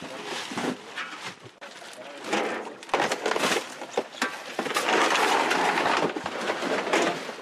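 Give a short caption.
Freshly harvested milkfish being handled and dropped into plastic crates: a run of knocks, clatters and wet slaps.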